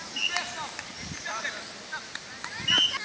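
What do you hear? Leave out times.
Players and spectators around a football pitch shouting and calling out, with no words clear.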